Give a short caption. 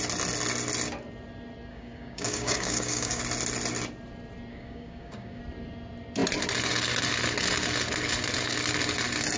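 Wire-feed welder welding a patch piece into the truck cab's sheet metal.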